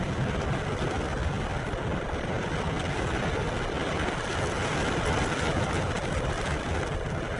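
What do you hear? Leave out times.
Heavy rain on a moving car, heard from inside the cabin as a steady rush, mixed with tyre noise on the wet, flooded road.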